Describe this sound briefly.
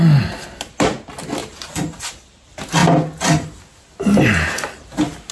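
Workshop handling noises: a series of knocks and clunks.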